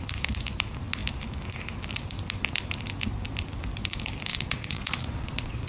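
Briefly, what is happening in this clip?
Safety match heads crackling as they catch fire one after another in a burning mound of matches.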